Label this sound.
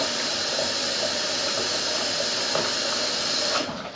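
running water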